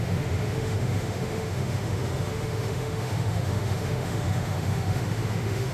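Fountain water splashing steadily as it spills over a tiered stone basin and small jets fall into a pool, with a crowd murmuring behind it.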